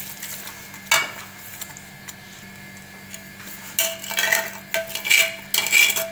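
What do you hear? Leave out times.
Metal spoons clinking and scraping against a metal cooking pan as lumps of solid ghee are scooped in over the panjiri mixture.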